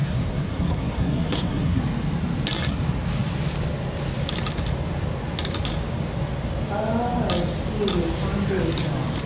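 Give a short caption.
A Yorkshire terrier's metal collar tag jingling and clinking in short bursts as the dog moves about, over a steady low hum.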